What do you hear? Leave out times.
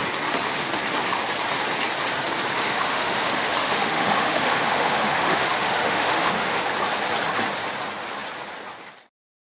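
Heavy hail mixed with rain falling hard on the ground, a dense, even clatter.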